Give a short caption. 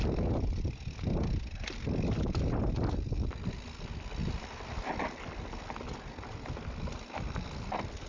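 Mountain bike riding over a rough trail: the rattle and knock of the bike over the ground, with wind buffeting the microphone.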